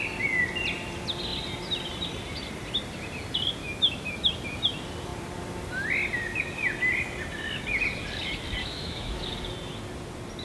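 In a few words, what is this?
bird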